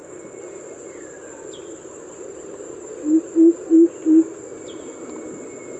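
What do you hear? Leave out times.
Greater coucal giving its deep 'coop-coop-coop' hooting call.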